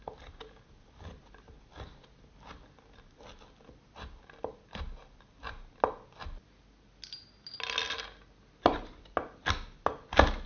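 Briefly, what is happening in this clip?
Chef's knife chopping on a wooden cutting board.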